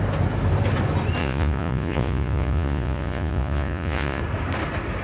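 Heavy road vehicle's engine running, heard from inside the cab: a steady low drone with road noise, easing off slightly toward the end.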